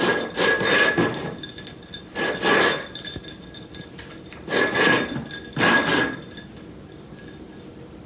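A cat pawing at the water in a ceramic bowl holding ice, in four bursts of splashing and clinking, with the bowl ringing at each burst.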